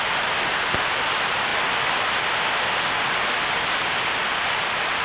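Heavy rain falling steadily: an even hiss, with a single faint tick about a second in.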